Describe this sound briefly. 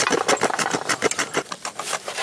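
Hands mixing raw chicken pieces with masala paste in a large vessel.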